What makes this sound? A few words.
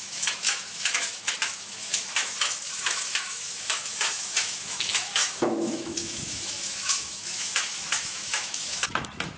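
trowel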